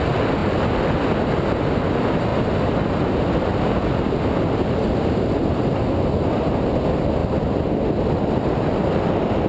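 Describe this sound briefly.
2004 Mini Cooper S driven at speed: a steady, loud rush of wind over the camera mounted outside the car, with engine and tyre noise beneath it.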